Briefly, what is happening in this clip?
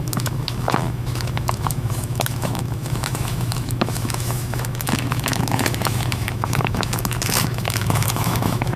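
Thin clear plastic sheeting over a carpet roll crinkling and crackling as a hand pulls and rubs it, in irregular sharp crackles. A steady low hum runs underneath.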